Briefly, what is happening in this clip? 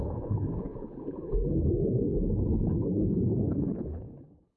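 Outdoor swimming pool with water splashing and a few voices.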